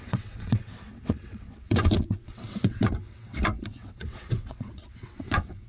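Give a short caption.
Scattered metallic clicks, knocks and scrapes as a loosened needle bearing is worked by hand off the upper steering shaft.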